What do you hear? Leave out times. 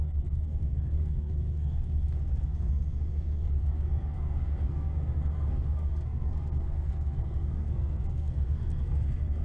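Steady low rumble of a Mercedes-Benz diesel coach engine and road noise, heard inside the cabin of an Irizar New Century 3.90 coach cruising on a highway.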